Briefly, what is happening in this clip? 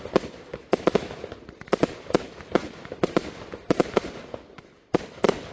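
Fireworks display: a rapid barrage of aerial shells launching and bursting, many sharp bangs in quick succession.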